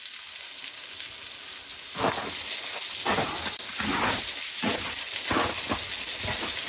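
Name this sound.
frying pan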